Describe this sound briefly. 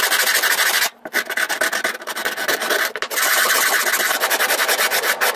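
Wooden block rubbed back and forth by hand across a sheet of sandpaper on a flat board: a rasping scrape in long stretches, with short pauses and small knocks between them.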